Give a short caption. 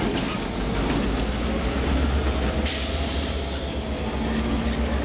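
CN EMD GP9RM diesel locomotives rumbling past slowly at close range, with a faint whine sliding up and down several times.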